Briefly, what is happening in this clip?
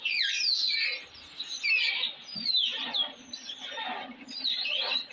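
Coconut oil expeller running with a steady hum, its hopper stirrer turning through ground copra, with busy high-pitched chirping over it.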